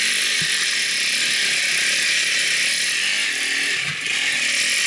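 Enduro dirt bike engine revving hard under load on a steep climb, its pitch rising and falling again and again, with a loud rasping hiss over it.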